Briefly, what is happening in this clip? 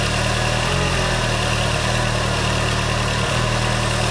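A VW Golf Mk4 1.8T (AUM) turbocharged four-cylinder engine starting. It fires at once.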